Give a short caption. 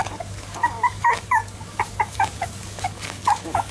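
Three-week-old miniature dachshund puppies squeaking and whimpering.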